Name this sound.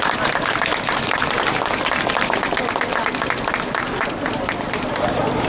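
applause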